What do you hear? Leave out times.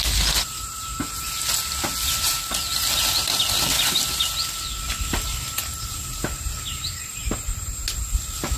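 Outdoor ambience of small birds: many short high chirps.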